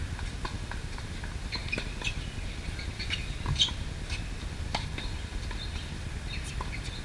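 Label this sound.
tennis ball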